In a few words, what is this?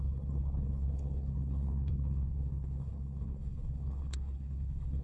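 boat motor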